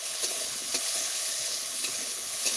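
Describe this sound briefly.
Green banana pieces sizzling in hot oil with whole cumin in a steel kadai.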